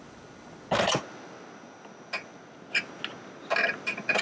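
Metal seat frame and hinge bracket being handled: a short loud clatter about a second in, then a string of sharp clicks and clacks as the parts are worked into place.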